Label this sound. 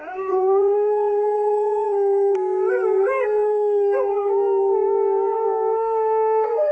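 dog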